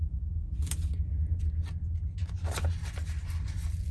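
Paper sticker sheet being handled and a sticker peeled off it: soft, scattered rustling and crinkling, with a sharp click about a second in.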